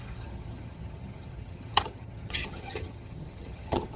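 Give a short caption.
Metal tongs tossing and stirring rice noodles in a large aluminium wok, clinking and scraping against the pan at irregular moments. The noodles sizzle faintly underneath.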